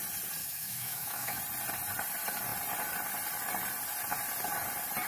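Steady loud hiss from the stove-top cooking, starting suddenly with a few faint crackles in it.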